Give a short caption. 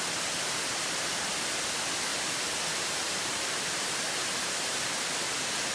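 Steady hiss of a waterfall cascading down a rock face, an even rushing of water with no breaks.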